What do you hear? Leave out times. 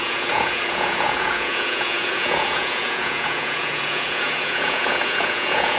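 Electric hand mixer running steadily, its beaters whipping instant coffee, sugar and hot water in a ceramic bowl.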